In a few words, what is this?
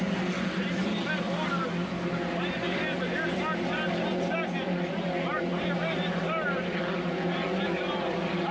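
hydroplane engine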